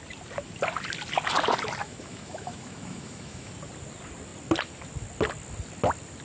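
Water splashing as a person wades through a shallow pond, then a hand-held stone knocking a bamboo stake into the pond bed: three sharp strikes about two-thirds of a second apart in the second half.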